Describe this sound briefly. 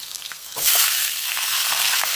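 Spinach stir-frying in hot oil in a wok with dried chilies, sizzling and stirred with a metal spatula.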